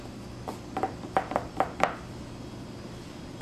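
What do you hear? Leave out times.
Sharp knocks and clinks of bakery tools and trays being handled, over a steady low hum.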